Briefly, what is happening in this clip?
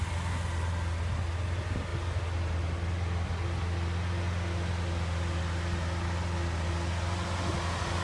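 Lamborghini Aventador's 6.5-litre V12 idling: a steady low hum with a few faint higher tones above it.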